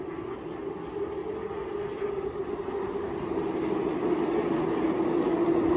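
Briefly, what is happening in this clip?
A field of stock cars racing around a short oval, giving a continuous engine drone that swells and fades as the pack laps.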